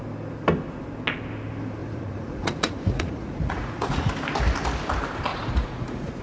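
Snooker cue tip striking the cue ball, then sharp clicks of ball on ball. A few seconds later come more ball clicks and a spell of faint patter.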